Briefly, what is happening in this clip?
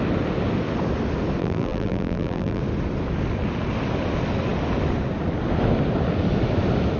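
Surf breaking and washing up over a pebble beach, the noise swelling and easing with each wave, with wind buffeting the microphone.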